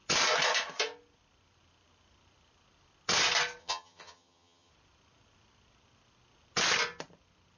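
Three shots from a gas-blowback air gun, about three seconds apart. Each is a sharp pop followed by the round striking and rattling a thin metal baking pan, and the gun is cycling properly now that the rounds and magazine are oiled.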